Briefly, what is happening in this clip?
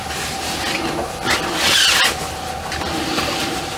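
Rustling and swishing of doll clothes being handled and fitted, with two louder swishes.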